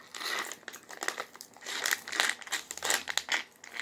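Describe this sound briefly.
Foil Kool-Aid Jammers drink pouch crinkling as it is squeezed and crumpled in the hand, in dense, irregular crackles.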